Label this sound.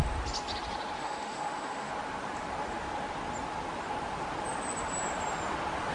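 birds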